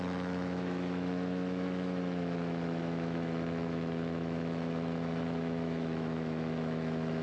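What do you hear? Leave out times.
Paramotor engine and propeller running steadily.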